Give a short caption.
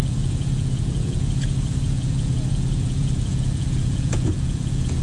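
A car engine idling steadily, heard from inside the cabin of a Porsche.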